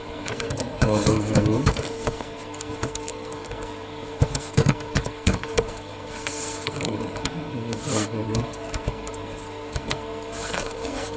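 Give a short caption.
Computer keyboard being typed on: irregular runs of key clicks with pauses between them, over a steady low electrical hum.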